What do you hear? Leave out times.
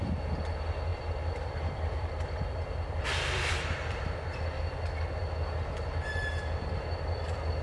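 EMD SD40-2 diesel-electric locomotive approaching slowly, its 16-cylinder two-stroke diesel engine running with a steady low rumble.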